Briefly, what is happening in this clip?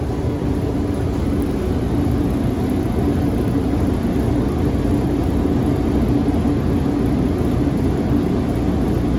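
HVAC unit running: steady fan and airflow noise with a constant low hum.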